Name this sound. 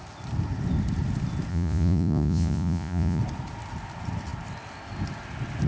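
engine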